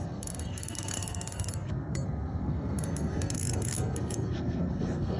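Fishing reel clicking in quick runs of rapid clicks with short pauses between, over a low rumble.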